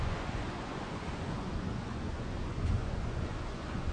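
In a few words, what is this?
wind noise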